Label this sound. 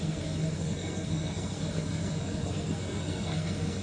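refrigerator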